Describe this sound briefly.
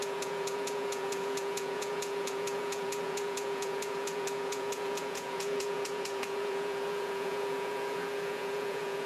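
TIG welding arc from an EWM Tetrix 300 AC/DC inverter burning on stainless steel in DC pulse mode, without filler: a steady hum with a fast, even ticking from the current pulses.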